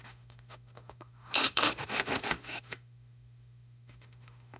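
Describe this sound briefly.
A knife blade slitting the packing tape on a cardboard shipping box.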